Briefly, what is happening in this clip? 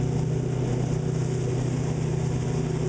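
Boat motor running at a steady, unchanging speed, heard from on board, over an even hiss.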